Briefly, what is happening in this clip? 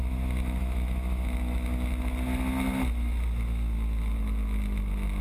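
Ducati Streetfighter's L-twin engine at full throttle on track.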